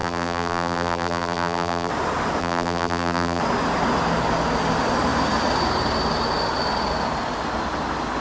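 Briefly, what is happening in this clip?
Distant vehicle noise.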